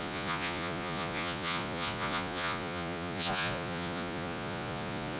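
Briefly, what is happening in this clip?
Irregular small clicks and ticks of a precision screwdriver working the screws out of a laptop hard drive's metal retaining bracket.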